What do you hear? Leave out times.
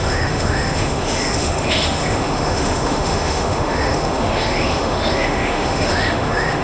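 Many short bird chirps and calls repeating over a steady background hiss.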